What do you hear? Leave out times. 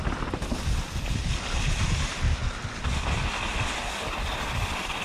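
Mountain bike being ridden over snow and mud: a steady, uneven rumble of tyres on the slippery ground mixed with wind buffeting the microphone.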